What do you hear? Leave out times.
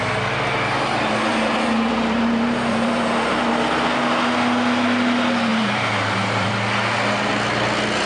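New Flyer C40LF CNG transit bus with a Detroit Diesel Series 50G natural-gas engine driving past.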